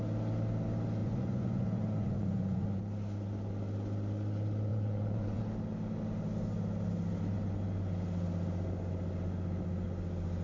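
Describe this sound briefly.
A straight-piped 6.7L Cummins turbo-diesel inline-six with a 5-inch side-exit exhaust, pulling the truck uphill with a steady, loud drone.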